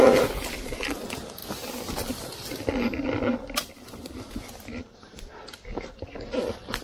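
Heavy, gasping breathing and grunts from a hiker straining up a steep, overgrown slope, in short bursts, with brush rustling and sharp twig snaps and footfalls in between.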